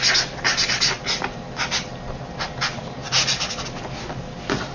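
Gold paint marker nib scratching across black sketchbook paper while lettering a tag: soft, faint scratches, one with each stroke, a few a second at an uneven pace.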